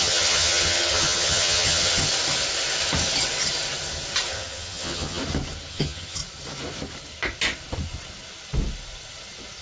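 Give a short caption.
Food sizzling in a pan while a utensil stirs and clinks against it. Sharp clinks come first.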